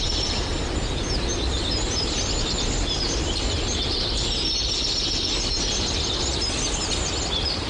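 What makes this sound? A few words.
bird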